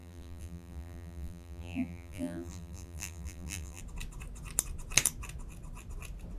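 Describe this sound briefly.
Hair-cutting scissors snipping through hair: a few scattered snips.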